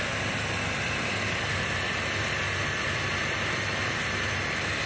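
1979 Dodge D300's 360 cubic-inch (5.9 L) V8 with a two-barrel carburettor running steadily after a cold start, heard close up from the open engine bay: a low hum under a loud, even hiss.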